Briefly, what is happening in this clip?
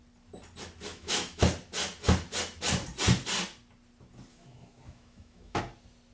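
A screw being driven with a cordless drill into a thin wooden shelf bracket.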